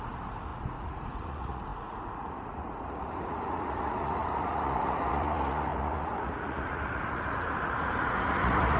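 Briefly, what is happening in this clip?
Road traffic on a multi-lane city road.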